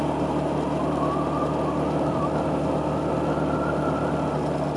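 Steady hum of an engine and tyres on tarmac from the vehicle carrying the camera as it drives along a paved road, with a faint whine that rises slightly partway through.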